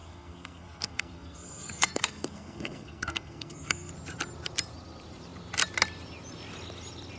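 Sharp metallic clicks and clacks from a CZ-455 bolt-action .22 LR rifle's action being handled by hand, in small clusters, the loudest pair about five and a half seconds in, over a steady low hum.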